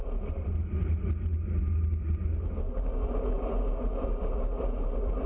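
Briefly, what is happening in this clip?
Wind rushing over the microphone of a handlebar-mounted camera on a road bike at speed, with a deep steady rumble from tyres on the road.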